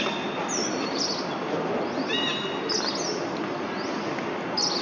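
Birds chirping over a steady outdoor hiss: short, sharp, high chirps about once a second, with three brief lower whistled calls near the start, in the middle and near the end.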